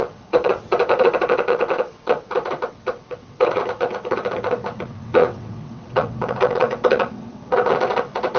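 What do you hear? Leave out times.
Hand-cranked mutoscope turning its reel of Polaroid photos.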